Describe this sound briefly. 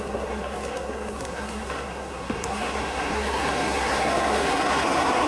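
Motor vehicle sound.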